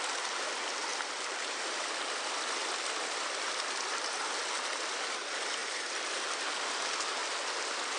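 Fast, turbulent mountain river rushing over rocks through pocket-water rapids: a loud, steady whitewater rush.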